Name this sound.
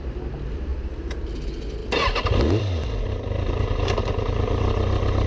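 motorcycle engine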